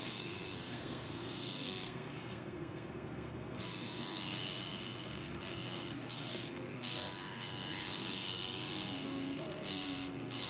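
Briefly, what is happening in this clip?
An electric tattoo machine buzzes steadily as it drives the needle into the skin while shading a forearm.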